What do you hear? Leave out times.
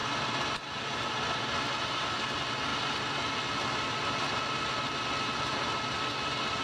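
Clausing metal lathe running steadily, turning a small shaft in a three-jaw chuck during a light pass of about ten thousandths, with a steady high whine over the machine noise.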